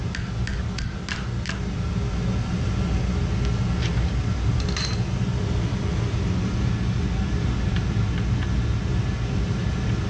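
Steady low machinery hum throughout, with a quick run of sharp metal taps, about three a second, in the first two seconds as a screwdriver works the conduit elbow fitting loose on the circulator pump's wiring box. A single click comes about five seconds in.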